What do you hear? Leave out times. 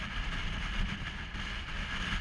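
UTV side-by-side running along a rough dirt track, its engine droning steadily under road noise.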